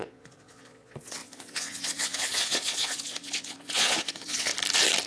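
Foil wrapper of a trading-card pack crinkling and tearing as it is ripped open by hand. It is fairly quiet with a few clicks for about the first second, then crackles continuously, loudest toward the end.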